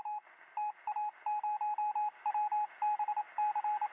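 Morse-code-style radio beeping: a single steady tone switched on and off in quick, irregular groups of short and longer beeps over a thin hiss of radio static.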